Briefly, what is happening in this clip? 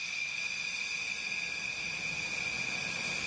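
Twin Snecma M88 jet engines of a two-seat Dassault Rafale whining at taxi power as the fighter taxis past: a loud, steady high-pitched turbine whine.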